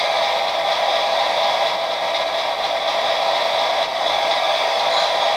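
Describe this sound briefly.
HO-scale model diesel locomotives running slowly on the layout track, a steady whirring hum with light rattle.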